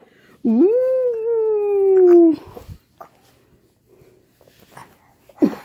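Alaskan Malamute howling once for about two seconds, a quick rise in pitch followed by a long, slow slide down. A short, sharp sound follows near the end.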